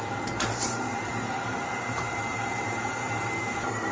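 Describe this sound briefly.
Steady mechanical hum of a machine running.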